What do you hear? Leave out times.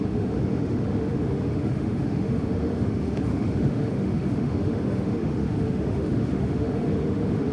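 Steady cabin noise of a jet airliner in flight: engine and airflow rumble with a low hum.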